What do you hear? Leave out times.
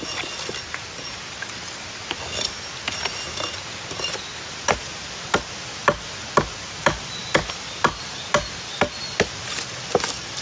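Hatchet chopping into a dry, weathered log, hewing its top flat. A few scattered strikes and some scraping of wood chips come first.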